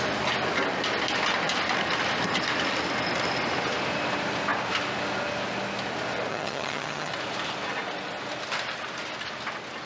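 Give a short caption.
High-reach demolition excavators at work: steady diesel engine hum under a dense clatter of cracks and snaps as concrete is crushed and debris falls.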